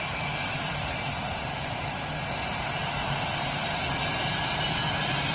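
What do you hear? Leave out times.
Twin General Electric F404 turbofan engines of an F/A-18 Hornet running as the jet taxis, a steady jet whine with a loud rushing roar.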